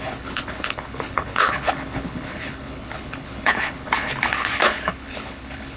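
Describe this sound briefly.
Swarovski travel wallet being handled and folded shut: soft rustling and tapping of its flaps.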